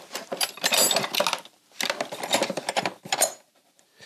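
Metal spanners clinking and clattering together as someone rummages through them for the right size, in two bursts of about a second and a half each.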